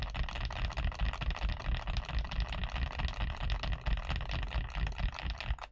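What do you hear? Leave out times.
Fast typing on a GMK67S mechanical keyboard with Gateron Ultra Glory Pro Yellow linear switches and Womier DS PBT keycaps: a dense, rapid clatter of keystrokes in four runs, broken by three short pauses.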